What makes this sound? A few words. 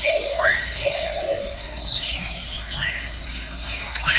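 fountain, birds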